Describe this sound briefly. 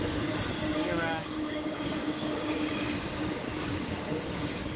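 Florida East Coast Railway freight train rolling steadily past at a grade crossing: continuous rumble of car wheels on the rails, with scattered sharp clicks as the wheels pass over rail joints.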